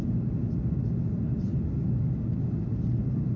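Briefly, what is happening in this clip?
Steady low rumble of an Airbus A330-300's engines and rushing air, heard inside the passenger cabin during the climb after takeoff.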